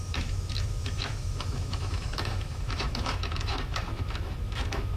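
Irregular light clicks and taps of a screw and plastic parts being handled and fitted into a plastic micro anchor base and adapter mount.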